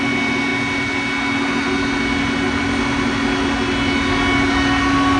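Steady machine hum: one constant low tone over an even hiss, growing slightly louder near the end.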